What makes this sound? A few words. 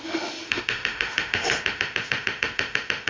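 clicks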